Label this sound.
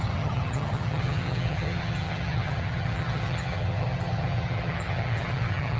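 engine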